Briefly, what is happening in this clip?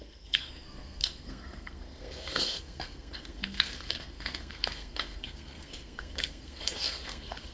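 Close-up mouth sounds of chewing and smacking on a mouthful of rice and meat, with the crinkle of an aluminium foil tray as fingers scoop up food. Many short, irregular clicks and smacks over a steady low hum.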